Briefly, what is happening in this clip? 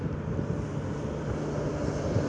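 Heavy diesel quarry machinery running: a steady low engine rumble.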